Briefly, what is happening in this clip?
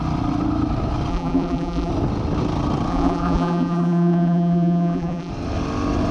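Dirt bike engine revving as the rider pulls through the gears, its pitch climbing in short runs and dropping at each shift. Heavy wind noise sits on the microphone under it.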